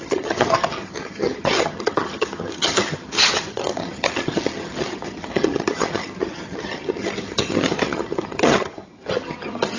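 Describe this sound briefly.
Cardboard toy box with taped flaps being pried open and handled: irregular scraping, crinkling and tearing of cardboard and tape.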